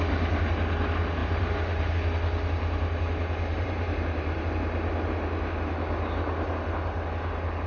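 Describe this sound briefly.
EMD WDG-4 diesel-electric locomotive working hard as a banker pushing a heavy coal train, its two-stroke V16 engine giving a deep steady drone over the wheel noise of the wagons, fading as it draws away.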